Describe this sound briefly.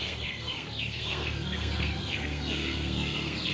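Chickens clucking.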